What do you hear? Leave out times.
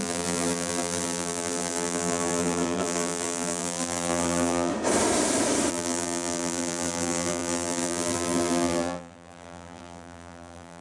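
Hot-air balloon's twin propane burner firing into the envelope in long blasts, a loud steady hissing roar. Each blast starts abruptly.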